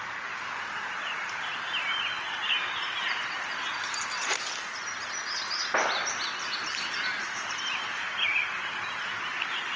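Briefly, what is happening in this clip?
Outdoor ambience: a steady hiss with scattered short, high bird chirps.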